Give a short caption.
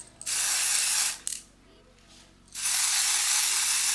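Aerosol spray can hissing in three bursts onto a wig's lace front.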